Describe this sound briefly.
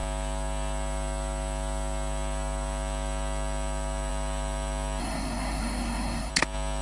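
Steady electrical mains hum made of several constant tones. Three sharp clicks cut through it.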